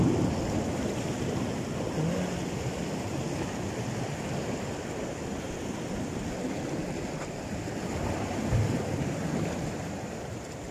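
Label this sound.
ocean waves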